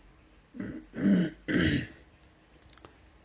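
A man coughing: three coughs in quick succession, starting about half a second in, followed by a few faint clicks.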